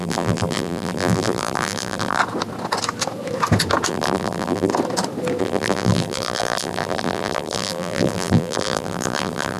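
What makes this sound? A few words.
pry tool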